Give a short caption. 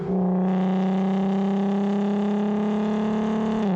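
Volkswagen Golf R32's 3.2-litre VR6 engine through an F-Town Aggressor aftermarket exhaust, heard close at the tailpipe.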